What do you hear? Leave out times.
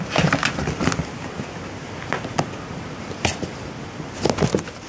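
Irregular soft knocks, bumps and rustles of a kitten moving about on blankets and a carpeted floor.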